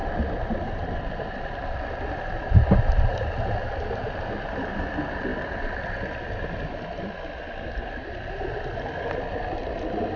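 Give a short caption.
Underwater sound: a steady mechanical hum with bubbling and hiss, heard through the water.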